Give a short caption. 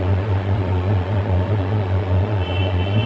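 Steady low electrical hum.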